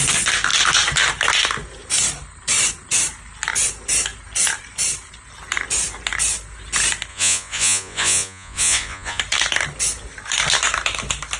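Aerosol spray paint can spraying: a long hiss for about two seconds, then a quick series of short puffs, about two or three a second, and another longer hiss near the end.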